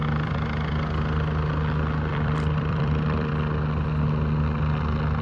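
Helicopter hovering overhead: steady low rotor chop with a fast, even beat under the drone of its engine.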